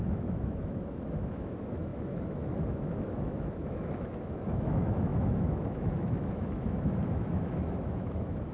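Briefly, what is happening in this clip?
Longboard wheels rolling over asphalt at high downhill speed.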